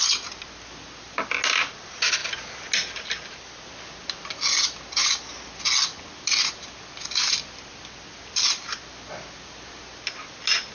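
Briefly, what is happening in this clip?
Wooden pencils and small drawing supplies being picked up, shuffled and set down on a wooden drawing board: a long irregular run of short, dry clicks and rubs, some in quick pairs.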